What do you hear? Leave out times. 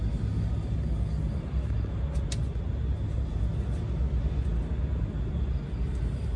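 Steady low rumble.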